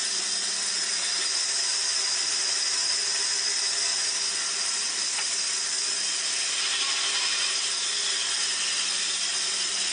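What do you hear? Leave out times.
Large sawmill band saw running, its blade ripping lengthwise through a log: a steady mechanical whine with a bright high hiss.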